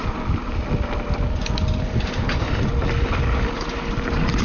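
Wind buffeting a bike-mounted action camera's microphone over the low rumble of a mountain bike rolling along a dirt trail, with scattered rattles and clicks from the bike and a louder burst of rattling near the end.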